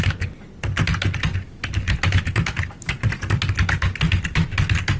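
Typing on a computer keyboard: a quick run of keystrokes, with a brief pause about half a second in.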